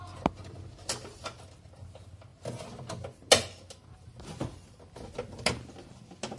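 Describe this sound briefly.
Irregular clicks, taps and knocks of a screwdriver and hands working on the plastic liner and metal evaporator plate inside a refrigerator's freezer compartment. A low murmur runs underneath.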